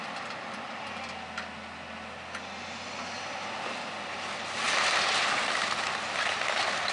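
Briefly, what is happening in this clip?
Volvo crawler excavator's diesel engine running steadily while its bucket crunches through the wooden roof and walls of an old barrack building: repeated bursts of cracking, splintering timber and falling debris.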